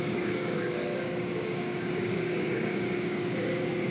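Automatic tunnel car wash heard from inside the car: water spray and cloth wash curtains and brushes slapping and sloshing across the windshield, over a steady hum.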